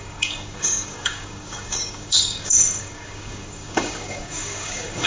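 Small metal clicks and clinks of bolts and a mounting bracket being handled and fitted on a motorcycle's rear subframe. The loudest are two sharp, ringing clinks about a third of a second apart midway, with a brief scrape near the end.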